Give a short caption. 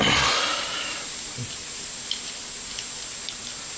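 Small clicks and taps of 3D-printed plastic puzzle pieces being handled and pressed onto the core of a cube puzzle.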